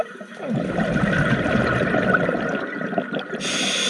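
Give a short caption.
Scuba diver breathing underwater through a regulator.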